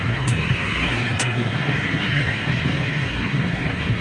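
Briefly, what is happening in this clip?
Steady engine and road noise heard from inside a moving car's cabin.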